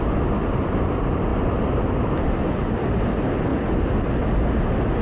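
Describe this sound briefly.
Steady low outdoor rumble with no distinct events, of the kind made by distant traffic and wind on the microphone.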